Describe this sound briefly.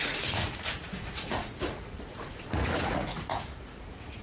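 A cat playing: scattered scuffling and clicking noises.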